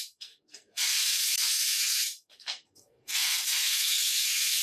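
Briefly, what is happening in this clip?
Compressed air blowing liquid off small wet circuit boards: a loud hiss in five long blasts with short pauses between them.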